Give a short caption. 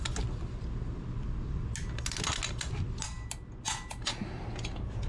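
Ratcheting torque wrench clicking in short rapid bursts as the module's mounting bolts are run down and torqued, with a few single sharper clicks between the bursts.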